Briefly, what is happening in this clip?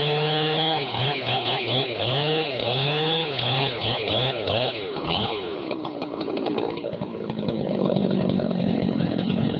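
Husqvarna 3120XP two-stroke chainsaw running at full throttle while cutting through a thick trunk.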